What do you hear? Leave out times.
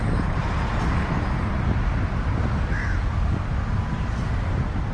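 Steady street traffic noise, an even rumble heavy in the low range.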